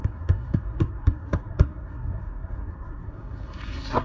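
A quick, even run of about seven light clicks or taps, roughly four a second, lasting about two seconds.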